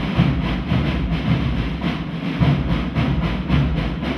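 Loud, fast, steady percussion beat, about four or five strokes a second, over a dense low rumble. It is typical of the street drumming that accompanies a dance of Catalan festival giants.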